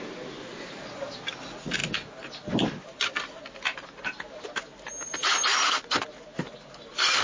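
Clicks, knocks and rustles of hard plastic parts as a jig saw's trigger switch, wiring and plastic handle cover are handled and fitted together, with a brief high squeak about five seconds in.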